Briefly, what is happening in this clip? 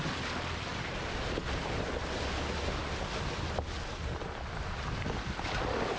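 Jeep Wranglers driving slowly along a wet, muddy trail: engine rumble and tyres splashing through puddles and standing water, with wind noise on the microphone.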